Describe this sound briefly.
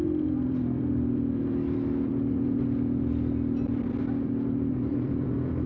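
ADL Enviro200 Dart single-deck bus's diesel engine running under way, heard from on board, its pitch rising and falling several times as the bus speeds up and slows.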